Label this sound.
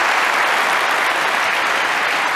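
applause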